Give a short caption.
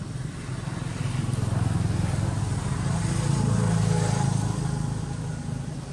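A motor vehicle driving past.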